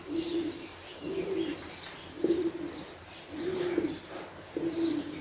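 Pigeon cooing faintly, five low coos about a second apart.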